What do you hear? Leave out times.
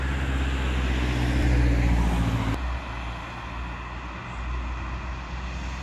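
Road traffic on a town street: cars and a small box truck pass one after another, each swelling up and dying away, with engine rumble and tyre noise.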